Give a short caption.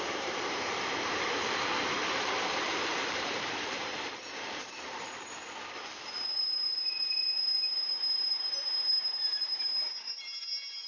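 GWR diesel multiple unit, led by a Class 143 Pacer, running past the platform and growing louder as its coaches come close.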